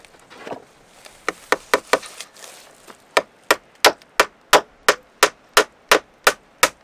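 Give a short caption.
Scattered knocks.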